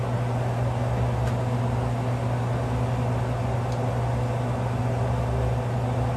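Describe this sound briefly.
Steady mechanical hum of a running fan or motor, an even noise with a low drone.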